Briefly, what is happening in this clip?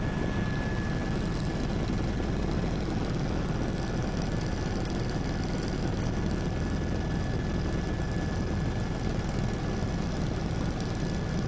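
Helicopter rotor and turbine engine running steadily in level flight, heard from inside the cabin: a constant heavy drone with a thin high whine running through it.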